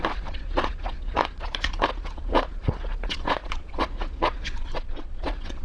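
Close-miked chewing of a mouthful of malatang: quick, wet crunching clicks, about three or four a second.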